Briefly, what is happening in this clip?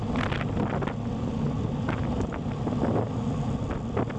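Wind buffeting the microphone of a camera on a moving road bike, with tyre rumble on the tarmac and scattered knocks and clicks.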